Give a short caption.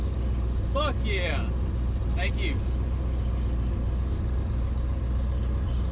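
Turbocharged 4.6-litre two-valve V8 of a New Edge Mustang GT, heard from inside the cabin, running at low speed after a drag pass.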